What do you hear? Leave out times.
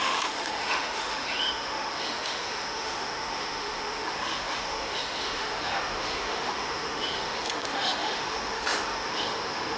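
Insects droning steadily in a high, even band, with a few sharp clicks and brief chirps scattered through.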